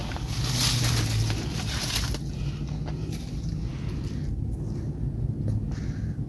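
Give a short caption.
Low steady rumble with a few soft rustles.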